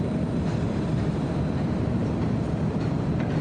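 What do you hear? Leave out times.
SANY mini excavator's diesel engine running steadily under hydraulic load as it works its bucket, with a few sharp clanks.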